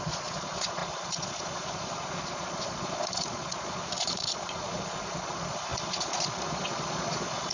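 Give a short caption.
Scattered light metallic clicks, clinks and scrapes of small parts and tools being handled, coming irregularly in short bursts.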